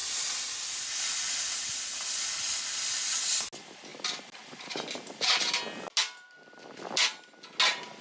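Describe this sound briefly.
Handheld plasma cutter (UniMig Razorcut 45) cutting high-tensile steel plate: a loud, steady hiss of the air and arc.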